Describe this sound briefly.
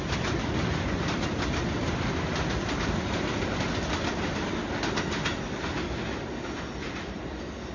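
R32 subway train running past on elevated track, its wheels clattering over the rail joints.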